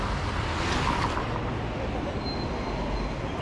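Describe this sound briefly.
City street traffic.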